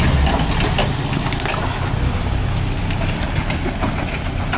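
Engine of a Nissan Terrano 4x4 running at low speed as it crawls through a muddy off-road rut, with a steady low rumble that eases a little after the first second and scattered short clicks and knocks.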